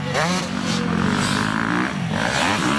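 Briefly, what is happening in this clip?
Enduro dirt bike engines revving hard as the bikes pass one after another over rough, jumpy track. The engine pitch rises and falls again and again as the riders open and close the throttle and change gear.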